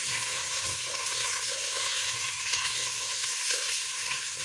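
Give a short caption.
Onions frying in hot oil in a nonstick pot, stirred with a spatula, with small scraping clicks.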